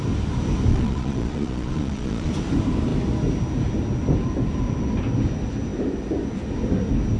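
Staten Island Railway R44 subway car running along the line: a steady rumble of wheels on rail, with a few faint clicks.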